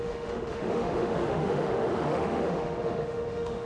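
Nanbu Jūkan Railway Kiha 10 railbus running along the line: engine and wheels on the rails, growing louder about a second in and easing again near the end.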